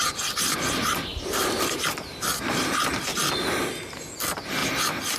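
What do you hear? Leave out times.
A 1075 carbon-steel bushcraft knife blade carving shavings down a wooden stick: a continuing run of short scraping strokes of steel on wood.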